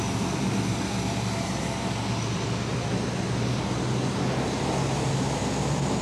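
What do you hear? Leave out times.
Lockheed C-130 Hercules turboprop engines running on the ground: a steady drone with a faint high whine.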